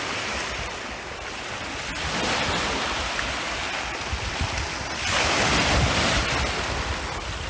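Small waves of a calm sea washing up onto a sandy beach and around shoreline rocks, with a swell about two and a half seconds in and a louder wash about five and a half seconds in.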